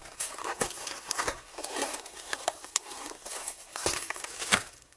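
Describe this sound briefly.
Potted plants in plastic nursery pots being handled and moved: leaves rustling and plastic crinkling, with irregular crackles and light knocks.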